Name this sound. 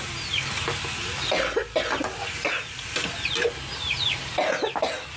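wok stirring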